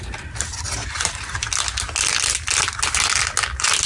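Craft materials being handled on a table: irregular crinkling and rustling, quiet at first and busier from about one and a half seconds in.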